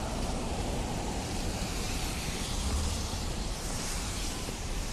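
City street traffic: a steady low rumble of motor vehicles with tyre hiss on wet pavement, one vehicle swelling past about three to four seconds in.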